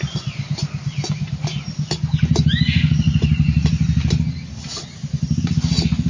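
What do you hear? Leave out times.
Metal spatula scraping and knocking against an iron karahi as a thick semolina-and-jackfruit dough is stirred fast, many short scrapes in quick succession.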